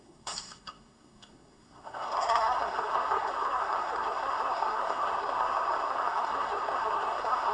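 A few clicks, then about two seconds in the sound decoder of a Roco H0 model of a DB class 628.4 diesel railcar starts its recorded diesel engine sound, which settles into a steady idle. It plays thin through the model's small loudspeaker, with its energy in the mid range.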